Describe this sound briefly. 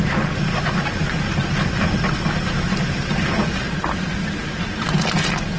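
Wooden spoon scraping and pressing soybean paste through a stainless steel mesh sieve into broth: soft repeated scrapes and clicks.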